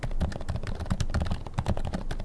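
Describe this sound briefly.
Fast, continuous typing on a Corne V4 Cherry split mechanical keyboard fitted with Kailh Deep Sea Silent Box Islet silent switches.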